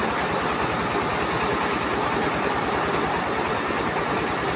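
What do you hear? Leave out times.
Mobile rice mill running: its engine drives the husker and polisher in a loud, steady mechanical clatter, with a high steady whine above it, as grain is fed through.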